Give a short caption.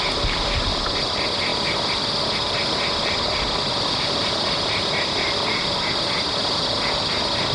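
Outdoor ambience.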